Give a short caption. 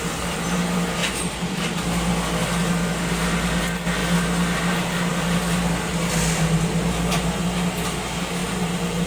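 A machine running steadily: a constant hum over a hiss, with a few short clicks.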